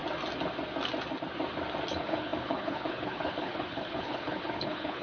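Clear plastic bag crinkling and rustling as hands unwrap a nebulizer mask and its tubing, with a few small crackles over a steady hiss.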